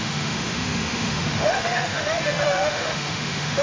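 A steady low engine drone runs throughout, like fire apparatus running at the scene. Over it, a firefighter's voice comes through a two-way radio, thin and tinny, about halfway in and again near the end.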